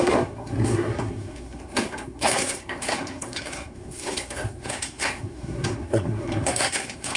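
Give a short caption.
Kitchen utensils and cookware being handled.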